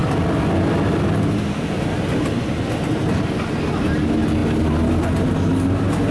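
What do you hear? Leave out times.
Ikarus 260 city bus heard from inside the cabin as it drives: steady diesel engine rumble with body and road rattle.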